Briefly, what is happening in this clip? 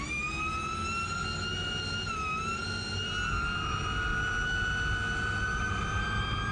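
High-pitched whine of the Ford Mustang Mach-E 1400's seven electric motors, climbing steadily in pitch as the car accelerates and dropping sharply several times when it lets off, over a low rumble of tyre noise.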